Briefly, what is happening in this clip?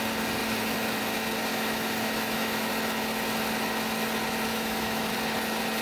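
Engine-driven hydraulic log splitter running with a steady drone.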